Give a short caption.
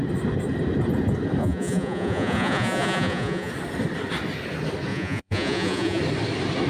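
Passenger train running at speed, heard from an open door: a steady rumble and clatter of wheels on rail, with wind.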